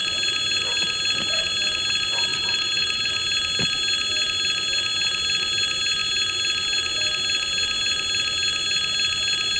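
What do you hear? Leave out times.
Russian railway level crossing's warning alarm ringing steadily without a break, a high electric ring that signals an approaching train.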